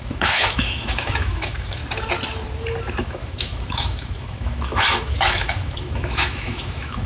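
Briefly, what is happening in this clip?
Close-up chewing and mouth sounds of a person eating an enchilada, with scattered wet clicks and smacks.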